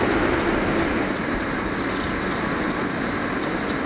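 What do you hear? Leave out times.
Electric motor of an E-flite Apprentice RC floatplane running under power, heard from its onboard camera over a loud rush of wind and water noise as it taxis and lifts off the water.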